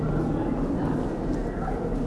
sound of a video documentation about a fluxus happening during the beuys exhibition -parallel people talking and walking
soundmap d - social ambiences, art spaces and topographic field recordings